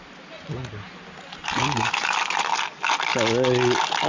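Dry acacia bark and brush being stripped and handled: a dense crackling that starts abruptly a little under two seconds in and runs on under voices.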